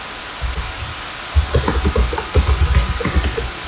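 Typing on a computer keyboard: a few keystrokes about half a second in, then a quick run of keystrokes from about one and a half seconds until near the end.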